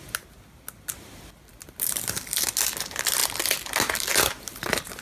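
Clear plastic sticker packaging crinkling as stickers are pulled out of it: a few faint ticks at first, then about two seconds in a loud, dense crinkling for about three seconds.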